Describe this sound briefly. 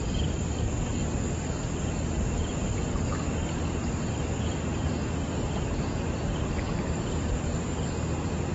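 Insects calling: a steady high-pitched buzz, with a softer rhythmic chirping repeating beneath it, over a low steady rumble.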